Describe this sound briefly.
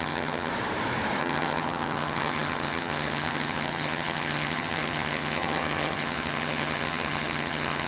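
Fire engine siren wailing.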